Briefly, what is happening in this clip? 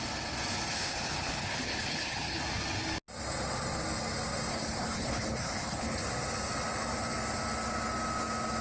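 Hitachi hydraulic excavator's diesel engine running steadily as it clears brush and digs, with a few sharp knocks.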